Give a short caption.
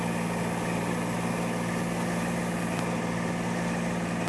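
Cessna 182T's six-cylinder Lycoming engine and propeller droning steadily, heard from inside the cockpit on final approach.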